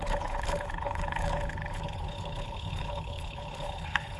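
Riding noise from a moving recumbent trike: a steady low rumble of wind and road on the microphone, with a steady whine over it. There is a sharp tick near the end.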